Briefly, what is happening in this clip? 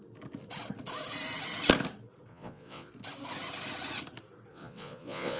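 Electric drill running in about a dozen short bursts, each a steady motor whine that starts and stops sharply.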